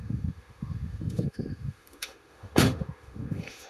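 Low knocks and rumbles of movement as someone gets out of a Honda Jazz, then a small click and the car's door shutting with one loud thud about three seconds in.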